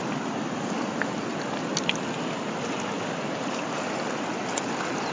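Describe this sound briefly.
Steady rush of a fast-flowing, muddy river, with a few light clicks.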